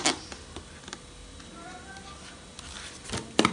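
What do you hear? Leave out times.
Hands handling a MacBook Air's white power adapter and its molded packaging tray.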